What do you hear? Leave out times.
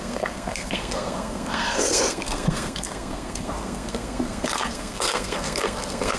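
Instant ramen noodles being slurped and chewed.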